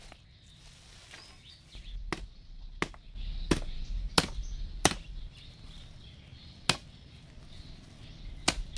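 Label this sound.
impacts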